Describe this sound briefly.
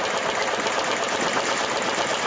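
Lanz Bulldog tractors' single-cylinder two-stroke hot-bulb engines running under load while pulling ploughs, a fast steady pulsing beat.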